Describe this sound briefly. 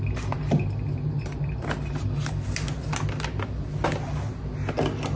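Scattered light clicks and knocks of coffee-brewing gear being handled and set down on a countertop.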